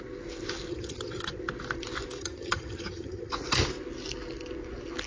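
Side cutters snipping a thin hookup wire, the orange antenna lead of a transistor radio, with one sharp snap nearly four seconds in, among light clicks and rustles as the circuit board is handled.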